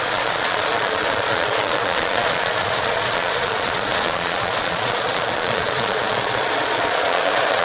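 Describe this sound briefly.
Model train running on the layout's track: a steady whirring and rolling of the locomotive motor and wheels on the rails.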